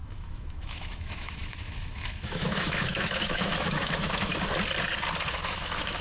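Bag of ice being emptied into a cooler: plastic crinkling with ice cubes rattling and sliding, a rain-like crackle that builds from about a second in and is loudest in the middle.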